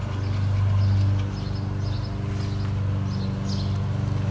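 A steady low machine hum, with faint high bird chirps several times in the second half.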